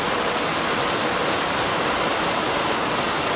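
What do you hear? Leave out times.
Steady cabin noise of an Airbus A319 airliner: a loud, even rush of jet engine and airflow noise with a faint steady hum, unchanging throughout.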